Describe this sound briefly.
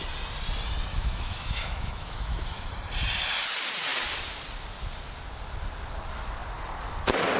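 Pyroland Populum bomb rockets launching with a rushing hiss.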